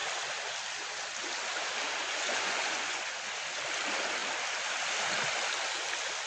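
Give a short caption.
Small waves lapping at a river bank.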